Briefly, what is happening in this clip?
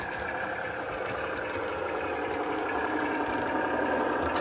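Lionel O-gauge Doodlebug motor car running on three-rail track: its onboard sound system's engine sound mixed with the motor and wheels rolling on the rails.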